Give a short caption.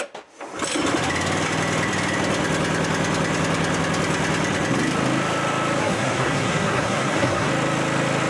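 Predator 420cc single-cylinder four-stroke engine being pull-started: a few clicks from the recoil.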